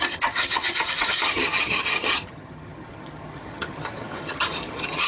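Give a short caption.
Hand sanding rusty pressed steel from a 1970s Tonka toy forklift: fast, even back-and-forth scraping strokes of abrasive on metal, in three spells with short pauses between them.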